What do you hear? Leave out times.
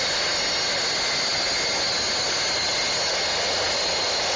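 Circular saw running under load as it cuts a shallow dado in wood, a loud, steady motor whine over the rasp of the blade.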